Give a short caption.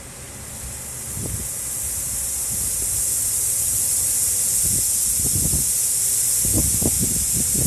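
A load of gravel pouring off a side dump trailer as its tub tips sideways.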